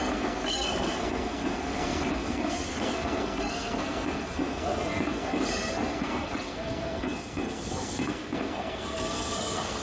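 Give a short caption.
Hanshin Railway electric train running through the station junction. Its wheels click over rail joints and points, with some wheel squeal.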